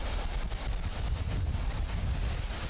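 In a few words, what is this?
sea surf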